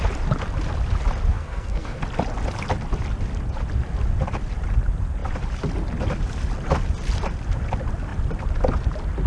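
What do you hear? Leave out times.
Wind noise rumbling on the microphone over the lapping and small splashes of fast river water against a drifting canoe's hull.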